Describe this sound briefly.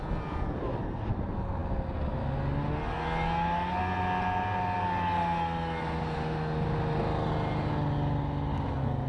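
Snowmobile engine running under load while towing a passenger sled with riders, its pitch rising and falling as the revs change.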